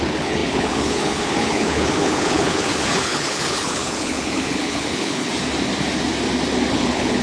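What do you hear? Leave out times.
Network Rail MPV railhead treatment train approaching and running through at speed: diesel engine and wheels on the rails, growing steadily louder.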